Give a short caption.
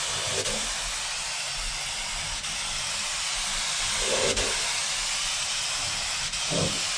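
Compressed-air spray gun hissing steadily as it sprays primer onto a truck body.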